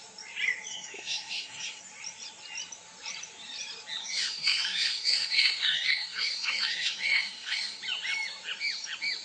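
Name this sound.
birds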